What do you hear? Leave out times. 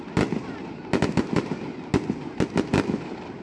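Fireworks display.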